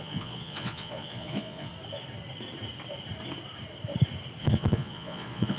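Crickets chirping steadily in the background, with a few sharp knocks about three-quarters of the way through, two of them close together, as a freshly slaughtered chicken is handled and lifted over a metal bucket.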